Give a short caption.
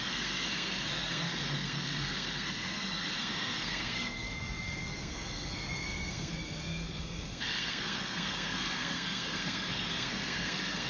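Jet engines spooling up.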